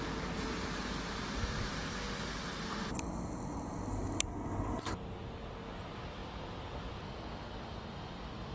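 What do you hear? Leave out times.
Street traffic noise, with cars passing.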